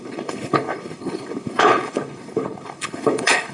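A man biting and chewing a mouthful of Italian sub on a crusty roll: scattered wet mouth clicks and crackles, with two louder crunches, one about two seconds in and one near the end.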